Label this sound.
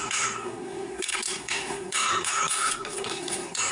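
hammer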